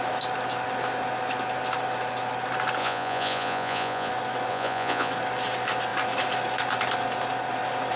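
Paper towel crinkling in light, scattered ticks as it is squeezed around a wet, soaked eggplant to blot it dry, over a faint steady hum.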